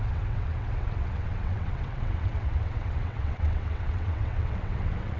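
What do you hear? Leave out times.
Wind rumbling on the microphone over a steady outdoor hiss, with no distinct events.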